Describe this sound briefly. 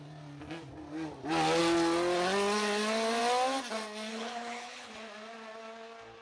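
Sports prototype race car engine, its note dipping and rising as the car slows into a hairpin.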